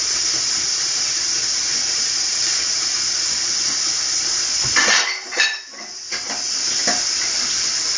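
A steady hiss, broken about four and a half to five and a half seconds in by a few knocks and a short clatter of the immersion-chiller hose and fittings being handled at the sink.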